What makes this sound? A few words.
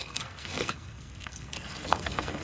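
rooster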